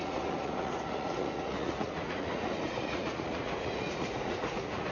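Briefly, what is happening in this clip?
Amtrak passenger train's stainless-steel cars passing at speed: a loud rush of wheels on rail with clickety-clack over the rail joints and a few brief whining tones.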